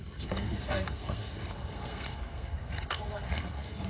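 Low, steady rumble of a car heard from inside the cabin, with soft talking over it.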